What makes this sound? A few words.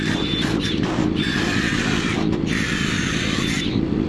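lathe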